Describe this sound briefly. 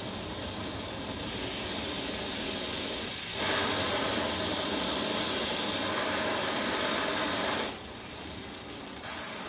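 Oxy-fuel cutting torch being lit: a few light clicks.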